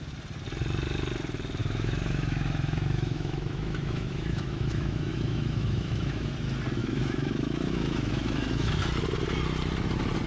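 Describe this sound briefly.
Aveta Ranger Max motorcycle engine running as it is ridden.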